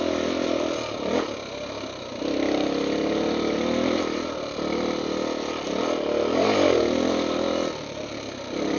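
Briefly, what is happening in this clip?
Honda XR400 dirt bike's air-cooled single-cylinder four-stroke engine running while riding.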